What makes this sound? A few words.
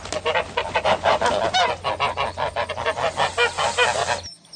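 goose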